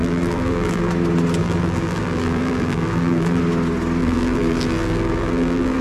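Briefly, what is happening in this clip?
Petrol walk-behind rotary lawn mower running at a steady speed while being pushed over grass, its small single-cylinder engine giving an even hum with a few faint clicks.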